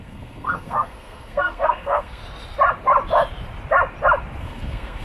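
A dog barking repeatedly in quick runs of two or three short barks.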